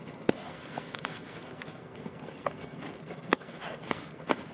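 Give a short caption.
Sailcloth rustling and crinkling as hands smooth and press it down along a strip of double-sided tape, with scattered sharp clicks and taps from the handling.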